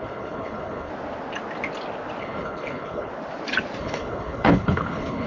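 Water poured from a bottle into the small water tank of an Outin Nano portable espresso machine, a faint steady trickle. Near the end come a few light clicks and two sharp knocks, the first the loudest, as the machine's parts are handled and fitted together.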